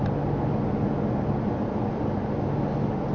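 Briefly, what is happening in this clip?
Steady rumbling ambient noise with a low hum.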